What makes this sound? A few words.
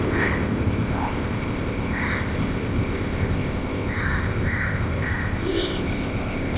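insects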